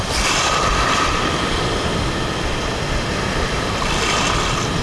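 Small sea waves washing and breaking in the surf, with wind on the microphone. There is a louder wash near the start and a softer one about four seconds in.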